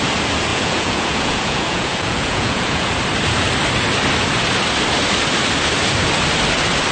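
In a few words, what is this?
ocean surf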